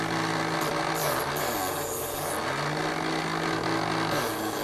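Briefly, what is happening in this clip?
Battery-powered Kyocera electric ceramic knife sharpener running, its grinding wheel abrading a chipped ceramic blade drawn through the slot. The motor's hum shifts in pitch a couple of times as the blade is pressed in and pulled through.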